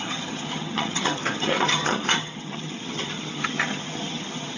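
Rice sizzling on a hibachi steel flat-top griddle while a metal spatula scrapes and clacks against the steel, the sharpest clack about two seconds in.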